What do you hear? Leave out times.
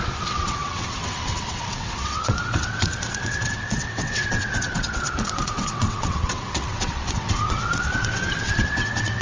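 An emergency vehicle siren wailing faintly.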